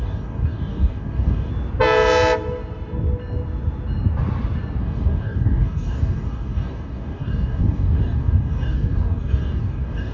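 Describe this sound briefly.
Passenger diesel locomotive horn sounding a chord of several tones.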